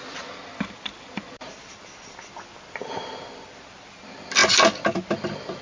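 Wooden bird pole trap being set off: a few light clicks and taps of wooden sticks, then about four and a half seconds in a loud clatter as the trap springs, followed by several lighter knocks.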